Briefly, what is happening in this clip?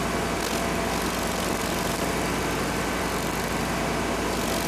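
Toro STX-38 stump grinder running at full throttle, its toothed cutting wheel spinning and grinding into a small tree stump.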